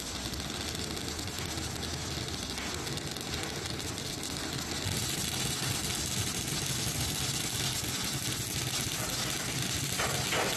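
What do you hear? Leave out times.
Stick (shielded metal arc) welding on a steel truck chassis rail: the arc gives a steady crackling hiss.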